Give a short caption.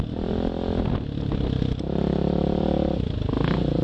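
Off-road motorcycle engine under way, its pitch rising and falling again and again as the throttle is opened and closed, with scattered knocks and clatter from the bike over rough ground.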